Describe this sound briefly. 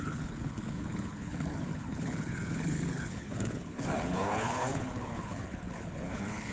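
Trials motorcycle engine idling and blipping the throttle in short, sharp revs as the rider works over rocks, with several louder rising revs spread through.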